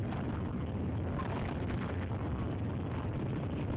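Many off-road motorcycle and quad-bike engines running together, a loud, steady, dense rumble.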